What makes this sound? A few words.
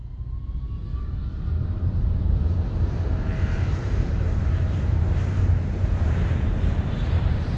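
airplane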